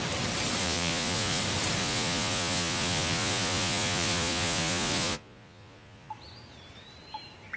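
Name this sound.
rain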